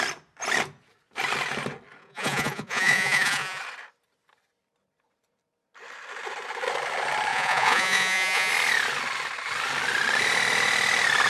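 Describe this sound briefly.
Cordless reciprocating saw cutting through the wooden floor in several bursts, its motor whine dipping and recovering as the blade loads up.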